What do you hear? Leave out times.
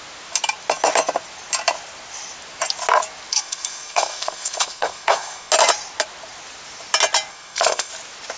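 Metal parts of an old camp stove clinking, clicking and knocking as they are handled and fitted back together by hand, in irregular sharp taps with a few short pauses.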